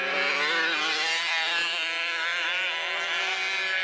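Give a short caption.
Motocross motorcycle engines racing, loud, their pitch rising and falling as the riders work the throttle.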